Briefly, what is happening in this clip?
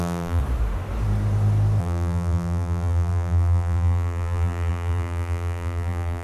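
Night street ambience: a steady low traffic rumble.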